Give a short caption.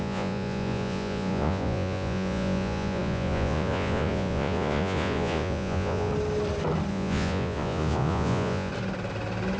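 Natural-gas engine of an Autocar ACX garbage truck with a Labrie Expert 2000 side-load body, held at a steady raised speed in two long spells, as when running the body's hydraulics. Between the spells, recycling clatters as a cart is tipped into the hopper. Short air hisses are heard.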